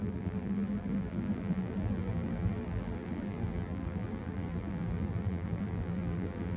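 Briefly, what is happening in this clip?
SEPTA Budd Silverliner IV electric multiple-unit train pulling out of the station: a steady low hum from the motors over rumbling wheels on the rails, easing slowly as the cars draw away.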